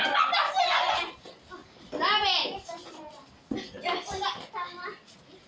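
Children's excited voices calling out and shouting while playing a running game, with a few short knocks in between.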